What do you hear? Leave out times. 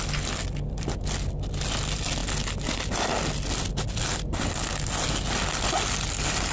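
Black plastic wrapping on a parcel crinkling and tearing as hands handle it and cut it open with scissors, in irregular stretches with short pauses.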